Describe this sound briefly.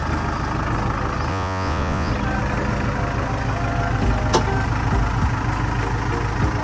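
A large vehicle engine idling steadily, its low note shifting slightly a few times.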